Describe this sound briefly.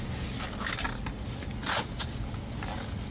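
Flexible corrugated plastic conduit being pushed and worked over a solar cable: irregular plastic clicks and scrapes, about half a dozen sharper ones, over a steady low background noise.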